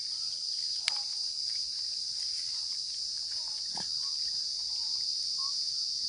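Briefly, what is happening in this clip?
Steady, high-pitched drone of insects in the daytime countryside, with a few sharp clicks now and then.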